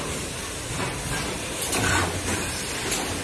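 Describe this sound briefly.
Automatic PET lid thermoforming machine running: a steady, mostly high-pitched rushing noise with a few faint knocks.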